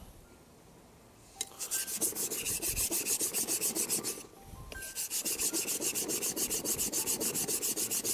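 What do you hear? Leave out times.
Steel santoku blade scraping back and forth on a wet, coarse whetstone, thinning the blade.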